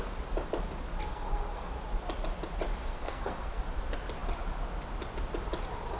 a nature reserve Morasko - woodpecker